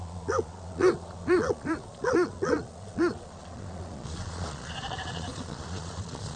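A run of short, rising-and-falling animal calls repeated about twice a second, stopping a little after three seconds in. After that comes an even rush of wind on the microphone with a faint call in it.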